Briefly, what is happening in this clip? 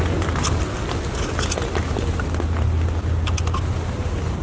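Small stainless-steel alcohol stove parts being handled and set down on the forest floor: scattered light metallic clinks and clicks of the burner.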